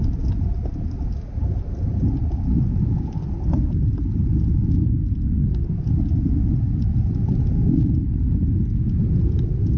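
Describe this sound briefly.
Underwater camera audio: a loud, muffled low rumble of water moving against the camera housing, with scattered faint crackling clicks throughout.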